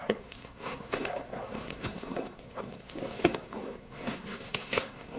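Packing tape and plastic crinkling and tearing in irregular crackles as a taped cardboard shipping box is worked open by hand.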